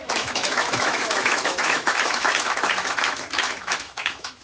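Audience applauding, thinning out to a few last claps near the end.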